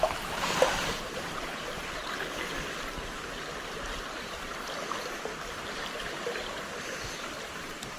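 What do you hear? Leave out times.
Small stream flowing steadily past, with soft rustles of hands stripping fly line.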